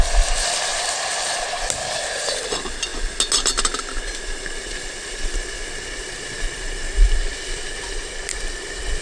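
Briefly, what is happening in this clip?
Food sizzling in a metal cooking pot set in a campfire, a steady hiss.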